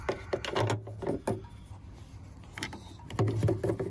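Scattered clicks, knocks and rubbing from handling a removed plastic headlight assembly, with a louder cluster of knocks about three and a half seconds in.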